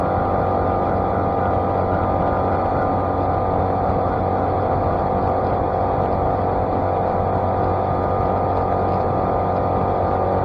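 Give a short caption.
Outboard motor of an Ankona Shadow Cast 16 skiff running steadily at high speed with the boat on plane, its pitch unchanging, over the rush of water off the hull.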